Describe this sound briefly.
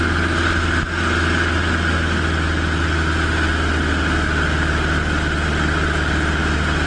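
Bush plane engine and propeller running at high power, heard from inside the cabin.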